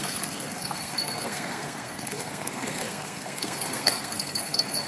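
River water washing and lapping against the rocks at the water's edge, a steady soft wash. A faint high steady tone comes in near the end.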